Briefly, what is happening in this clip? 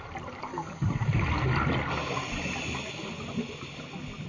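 Scuba diver's exhaled breath bubbling out of the regulator, heard underwater.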